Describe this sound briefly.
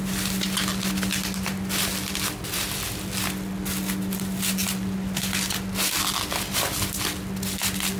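Plastic bubble wrap being crinkled and pulled off a small boxed package by hand.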